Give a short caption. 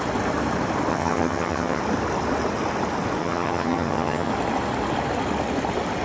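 The Kern River flowing over rocks in a shallow riffle at the bank: a steady rushing of water.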